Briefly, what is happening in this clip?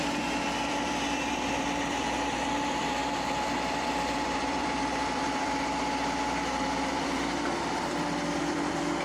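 Hyundai 140 crawler excavator's diesel engine running steadily under hydraulic load as it loads a tipper truck, with a few short knocks as bucketfuls of sand land in the truck's steel body.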